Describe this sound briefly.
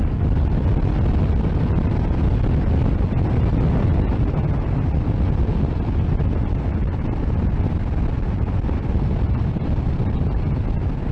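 Motorcycle ridden at speed, with wind buffeting hard on the microphone over the low running of the Triumph Tiger Sport 1050's engine and road noise.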